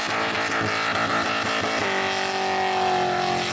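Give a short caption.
A car's engine held high in the revs during a burnout, with the tyres spinning and screeching.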